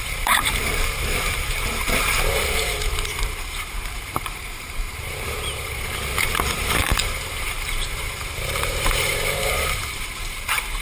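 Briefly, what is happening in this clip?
BMW GS parallel-twin motorcycle engine running at low revs along a muddy, flooded trail, its pitch rising and falling with the throttle, over the rush of tyres and water. A few sharp knocks stand out.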